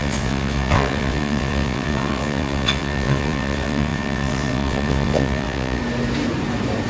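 Steady machine drone in a commercial kitchen, with a few light knocks and clinks of ceramic bowls and plates being handled on the counter, the sharpest about half a second in.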